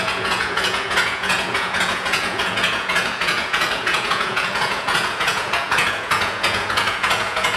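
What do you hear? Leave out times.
2008 Honda VTX 1300C's V-twin idling through aftermarket Vance & Hines pipes: a loud, steady run of even exhaust pulses.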